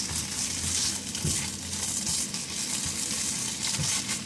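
Fried rice sizzling in a hot skillet while a spatula stirs it and scrapes the pan bottom in irregular strokes.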